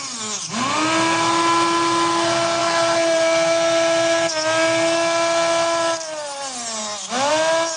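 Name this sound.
table saw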